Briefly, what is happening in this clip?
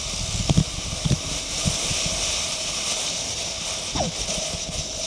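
Wind buffeting the microphone of a camera on a moving bicycle: irregular low thumps over a steady hiss.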